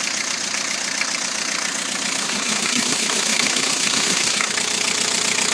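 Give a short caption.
Chrysler Voyager's 2.5-litre turbodiesel engine idling steadily.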